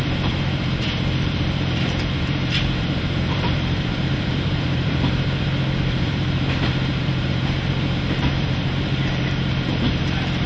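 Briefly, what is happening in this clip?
Inside a KiHa 40 diesel railcar under way: a steady low diesel engine drone with wheel and rail running noise.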